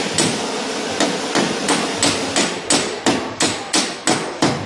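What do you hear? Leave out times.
Tap-down tool being struck against a car's sheet-metal body panel in paintless dent repair, knocking down the dent's raised edge.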